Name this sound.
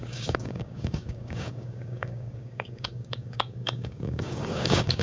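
cat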